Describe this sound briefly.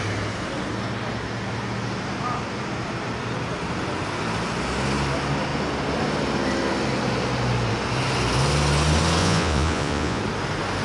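Steady street traffic noise with a motor vehicle engine running.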